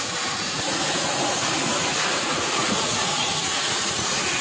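CNC cutting machine's torch cutting circles out of a thick iron sheet: a steady, loud hiss.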